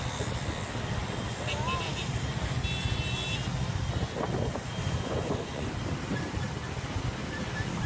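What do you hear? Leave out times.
Highway traffic noise heard while riding among motorcycles: a steady low rumble of engines and wind on the microphone, with short horn toots now and then.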